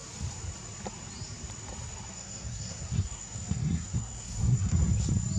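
Forest ambience: a steady high-pitched insect drone over a low rumbling noise that grows louder in the second half, with a few faint short rising chirps.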